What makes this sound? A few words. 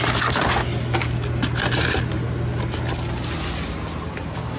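toy packaging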